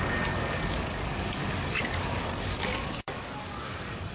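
Steady outdoor street background noise with a low rumble and a few light clicks. It breaks off abruptly about three seconds in, and after the cut a steady high whine runs under the noise.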